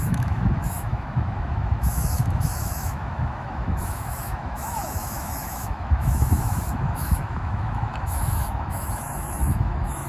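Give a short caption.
Aerosol spray-paint can hissing in repeated bursts of varying length as the nozzle is pressed and released, with a low rumble underneath.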